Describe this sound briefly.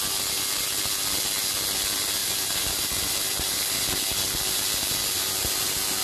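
Tesla coil driven by two microwave oven transformers firing, with a loud, dense crackling buzz of arcs striking out to a grounded ladder.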